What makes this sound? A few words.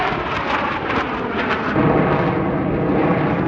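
jet aircraft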